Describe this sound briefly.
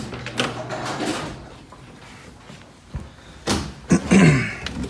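Handling noise of someone climbing into a 1961 Corvette.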